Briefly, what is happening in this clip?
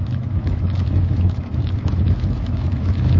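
Steady rumble of wind noise and rolling road noise on a bicycle-mounted action camera's microphone while riding, with a couple of brief knocks from bumps in the path.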